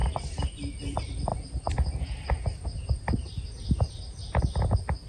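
Forest ambience: a steady, pulsing high insect drone under many irregular soft clicks and knocks, with a few faint bird chirps.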